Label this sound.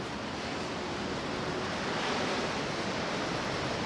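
surf and traffic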